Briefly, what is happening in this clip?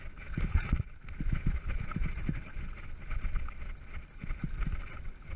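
Mountain bike rattling and rumbling over a rough dirt trail, picked up through a handlebar-mounted camera, with many knocks from bumps.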